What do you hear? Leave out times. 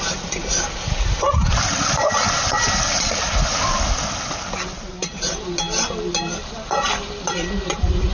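Curry masala frying in hot oil in a wok, sizzling.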